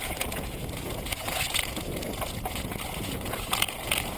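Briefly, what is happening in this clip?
Mountain bike riding fast down a wet, rocky dirt trail: a steady rush of wind on the action camera's microphone, tyres running over dirt and stones, and the bike rattling with many small knocks over the bumps.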